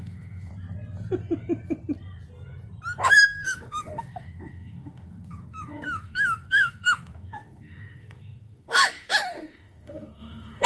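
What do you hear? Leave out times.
Young puppies whining and yelping in several separate bursts: high-pitched whines and short rising squeaks, with a few sharp, loud yelps later on.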